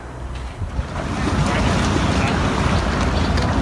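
Outdoor lakeshore ambience: a steady rush with a low rumble from wind on the microphone, growing louder about a second in.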